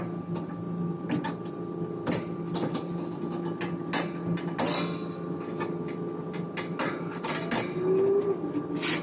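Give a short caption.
Irregular metallic clinks and taps as the steel tubes and wire shelves of a metal shelving unit are handled and fitted together.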